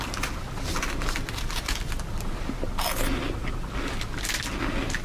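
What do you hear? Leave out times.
Plastic snack wrapper crinkling and a crisp wafer cookie filled with coconut cream being bitten and chewed with crunching, in short irregular crackles.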